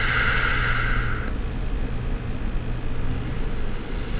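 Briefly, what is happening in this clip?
A woman breathing slowly and deeply.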